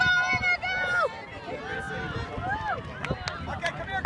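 Sideline spectators shouting and calling out to young players, high-pitched voices rising and falling in short, broken calls.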